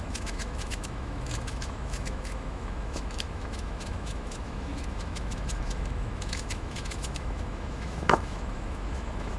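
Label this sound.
knife chopping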